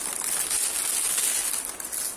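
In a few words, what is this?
plastic wrap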